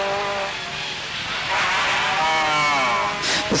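Rally car engine revving hard as the car accelerates away, the engine note fading briefly and then climbing in pitch through the gears.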